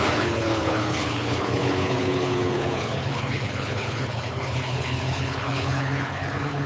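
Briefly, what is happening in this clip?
A group of MotoGP racing motorcycles, 1000 cc four-cylinder prototypes, passing one after another, their engine notes overlapping and sweeping up and down in pitch as they rev through the gears.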